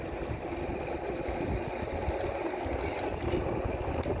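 iSinwheel S9 Max electric scooter riding along, a steady rattling and humming of the moving scooter under a gusty low rumble.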